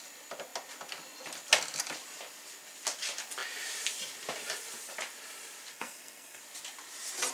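Light clicks and knocks of a microwave's power cord and plug being handled and pushed into an outlet inside a wall cabinet, the sharpest about two seconds in.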